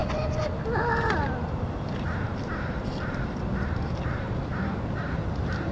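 Birds calling: one harsh pitched call about a second in, then a run of short repeated calls about two a second, over a low steady background rumble.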